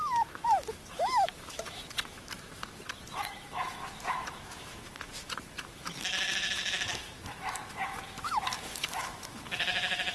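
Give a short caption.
Young Samoyed puppies, about three weeks old, whining and squealing in many short, high cries.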